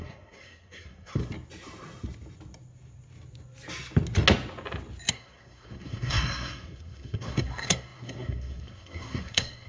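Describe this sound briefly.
Rusty steel screw of a C-clamp being turned by hand through the clamp's frame, its threads scraping and clicking irregularly, with a few sharper metal knocks against the wooden bench.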